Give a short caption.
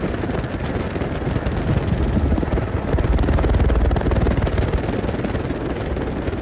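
Helicopter rotor and engine noise heard from on board.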